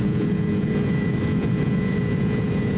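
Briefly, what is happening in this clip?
Cabin sound of a Boeing 767-300 on its takeoff roll.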